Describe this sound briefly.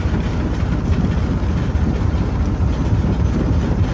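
Stone jaw crusher crushing rock: repeated knocks and cracks of stone breaking between the jaws.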